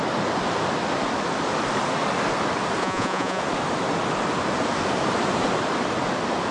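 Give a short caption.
Ocean surf breaking on a sandy beach, a steady, even wash of waves.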